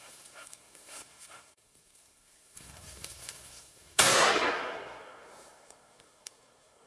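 A single muzzleloader shotgun shot about four seconds in, sudden and loud, its report rolling away over a second or two. Before it, footsteps rustle through brush.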